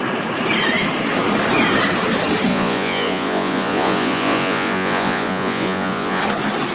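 Personal watercraft idling at low speed, a steady rough rumble with water churning behind it. Short bird chirps sound faintly over it in the first few seconds.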